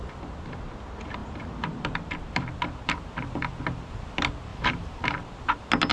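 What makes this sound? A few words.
anchor light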